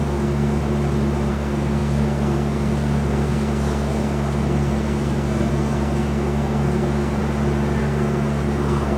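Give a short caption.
A steady low hum made of several fixed tones over a light background hiss, unchanging throughout.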